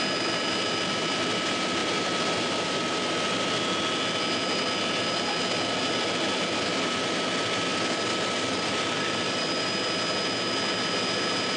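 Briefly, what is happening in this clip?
Helicopter in flight heard from inside the cabin: a steady turbine whine over a dense rotor and engine roar.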